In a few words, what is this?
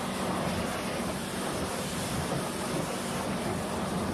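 pressure washer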